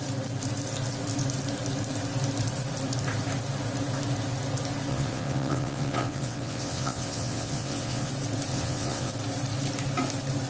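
Chopped garlic and ginger sizzling as they fry in hot oil, stirred with a wooden spatula, with a few light clicks as it knocks the pan.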